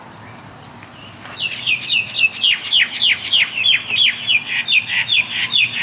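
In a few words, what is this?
bird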